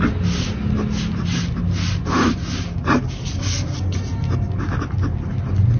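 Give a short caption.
Pen writing on paper in short strokes, with a steady low hum underneath.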